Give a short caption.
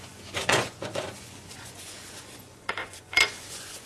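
Kitchen bowls and utensils being handled: scattered clinks and knocks.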